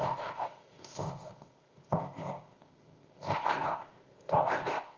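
Kitchen knife cutting a tomato on a wooden cutting board: about five short knocks and cuts spaced roughly a second apart.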